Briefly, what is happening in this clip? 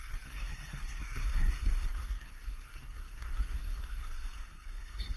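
Skis running and scraping over packed snow on a downhill run, with wind buffeting the action camera's microphone as an uneven low rumble.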